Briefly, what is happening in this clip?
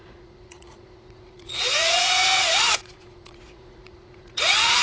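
Handheld electric drill: a short burst with a rising whine that stops.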